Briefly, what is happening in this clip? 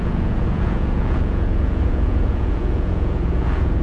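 Ford 302 V8 with Shelby GT350-style side-exit exhaust, heard from inside the cabin: pulling hard under acceleration with its note rising.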